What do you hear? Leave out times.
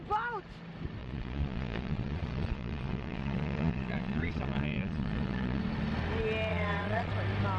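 Boat's outboard motor running under way with a steady low drone.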